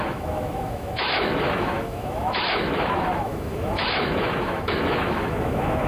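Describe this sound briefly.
A series of about eight loud bangs at irregular intervals, the first three in quick succession, over a continuous wavering tone and a steady background.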